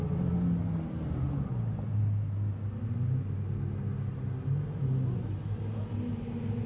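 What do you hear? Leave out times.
Supercar engines revving and accelerating, more than one running at once, their pitch climbing and falling several times.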